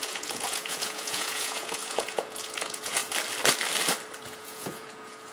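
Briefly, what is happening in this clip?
A plastic courier mailer bag rustling and crinkling as hands work it open and pull out a small cardboard box, with scattered sharp crackles.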